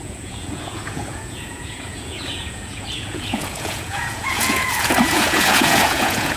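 Water splashing as a man wades into a pond and throws a cast net, the net landing on the water; the splashing is loudest between about four and a half and six and a half seconds in. A rooster crows in the background.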